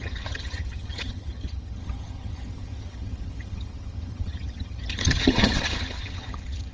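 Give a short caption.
A hooked Pacific halibut thrashing at the surface beside a kayak, splashing the water.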